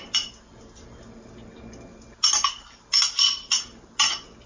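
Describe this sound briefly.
A stainless slotted spoon clinks against a ceramic bowl and plate as saffron rice is scooped and tapped off. The taps come in two quick runs of several clinks each.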